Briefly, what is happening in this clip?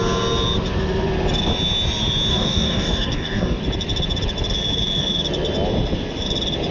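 Two-stroke Simson moped engines running under way, with a steady high whine over the engine note.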